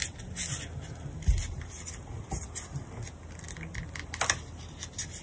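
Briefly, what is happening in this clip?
Sheet of paper being creased and handled by hand as a folded paper model: faint, scattered rustling and crinkling, with a few sharper crackles as folds are pressed.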